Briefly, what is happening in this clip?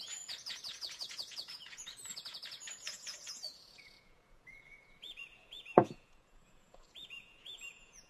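Small songbirds chirping and singing.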